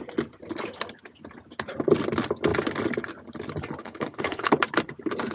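Handling noise: a quick, irregular run of small clicks and rustles, denser from about one and a half seconds in, as fingers thread cockle bait onto a fishing hook close to the microphone.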